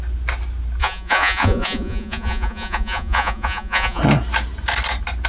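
Remington 1100 shotgun's magazine cap being screwed down onto the magazine tube by hand: irregular clicking and rubbing of metal on metal, with one louder knock about one and a half seconds in that rings on briefly.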